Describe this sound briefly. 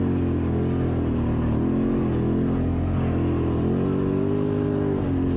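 Engine of an off-road vehicle heard from on board while riding, over a constant rush of noise.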